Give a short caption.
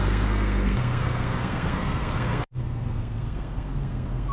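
City street traffic.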